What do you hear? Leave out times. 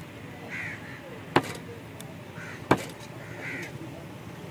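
Knife chopping through fish on a wooden stump block.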